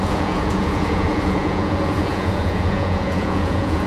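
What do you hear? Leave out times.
SkyTrain car running at speed along its guideway, heard from inside the car. It makes a steady rumble with a low hum and a high whine laid over it. The train is driven by linear induction motors.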